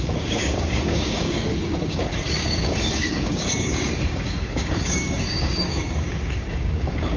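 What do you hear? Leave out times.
Freight cars of a long mixed freight train rolling past: a steady rumble of steel wheels on the rails, with high-pitched wheel squeals coming and going.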